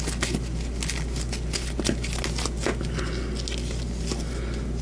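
A small deck of cards being shuffled by hand, with a few sharp card clicks and snaps.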